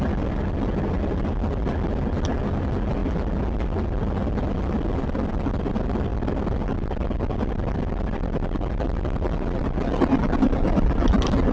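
Airbus A320-family jet heard from inside the cabin on its takeoff roll: a steady, loud engine and runway rumble that grows louder and rougher about nine and a half seconds in, as the nose rises for liftoff.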